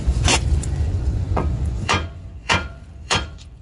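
Hammer striking the steel steering knuckle of a 2003 Toyota Camry to knock the outer tie rod end's stud loose, each blow a sharp metallic bang. Two lighter blows come in the first two seconds, then four harder ones a little over half a second apart.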